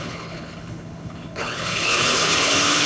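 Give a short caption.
Electric hand mixer running with its beaters in butter and cream cheese.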